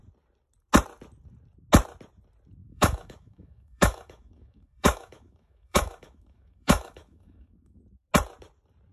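Smith & Wesson 4006 pistol in .40 S&W firing eight shots at a slow, steady pace of about one a second. The last shot comes after a slightly longer pause. Each report has a short echo.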